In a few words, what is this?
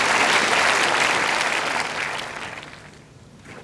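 applause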